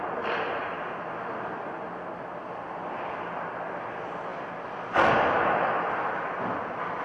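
Steady rushing vehicle noise, with a sudden loud thump about five seconds in that dies away over a second or two.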